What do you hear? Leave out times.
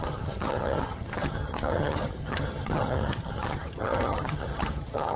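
Footsteps of a person jogging on a packed dirt-and-gravel forest trail: a steady, even stride of footfalls.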